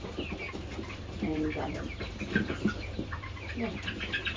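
Hens in a wire cage clucking faintly in short, scattered calls, over a low steady hum.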